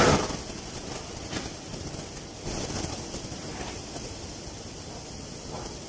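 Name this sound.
noise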